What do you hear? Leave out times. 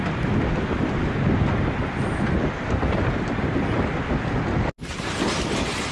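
Storm wind and heavy rain, with gusts buffeting the microphone in a dense, low rumble.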